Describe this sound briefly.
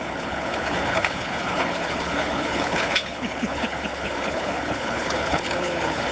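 Caterpillar D8 crawler dozer running under load as it tracks along dragging a crushed pickup truck caught on its rear ripper. Clanking tracks and scraping sheet metal, with a wavering high squeal and scattered sharp knocks.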